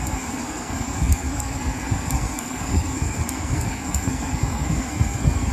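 Low rumbling room noise with irregular soft thumps, typical of a handheld phone's microphone being moved, under a faint steady high whine and a few faint ticks.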